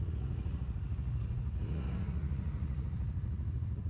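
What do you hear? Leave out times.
Side-by-side UTV engines: a steady low idle throughout, with another side-by-side's engine revving up and back down several times as it climbs a rock ledge out of the river.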